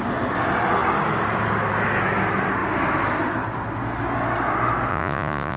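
Traffic on a busy road: a steady rush of passing vehicles that swells and fades as cars go by, over a low steady hum.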